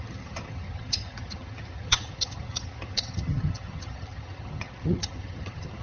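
Scattered small sharp clicks from a Xiaomi CC9 phone's inner cover being pressed back into place by fingers, with a soft low knock about midway.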